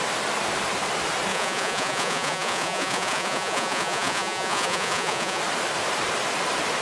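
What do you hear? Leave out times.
Steady, even rushing noise that does not change, like running water.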